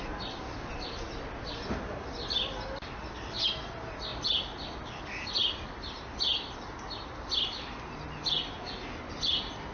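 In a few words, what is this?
bird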